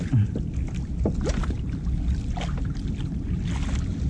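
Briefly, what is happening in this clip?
Small wooden outrigger boat afloat at sea: water lapping at the hull and wind on the microphone.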